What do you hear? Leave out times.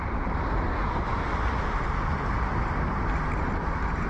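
Steady rolling road noise and muffled wind rush picked up by a bicycle-mounted microphone in a furry windshield while riding along a suburban street.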